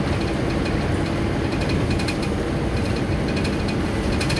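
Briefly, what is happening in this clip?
Steady street traffic: vehicle engines running and passing, with short horn toots now and then.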